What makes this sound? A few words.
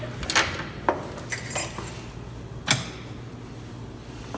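door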